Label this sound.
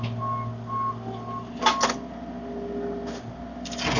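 reversing alarm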